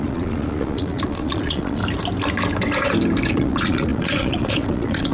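Macadamia nut milk poured from a carton into a glass blender jar onto frozen banana slices: liquid splashing and dripping in irregular spatters, starting about half a second in.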